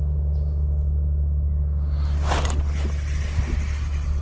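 A steady low rumble, with a brief rushing swish about two and a half seconds in and a few light clicks after it: a fishing rod swept up in a hookset that misses a bite on the jig.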